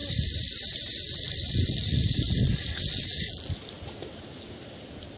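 Steady hiss of running water that cuts off abruptly about three seconds in.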